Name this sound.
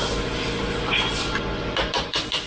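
hand tools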